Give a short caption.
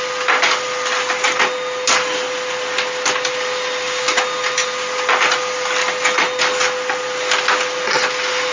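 Desktop printer running with a steady whine and hum, overlaid by irregular sharp clicks and clacks.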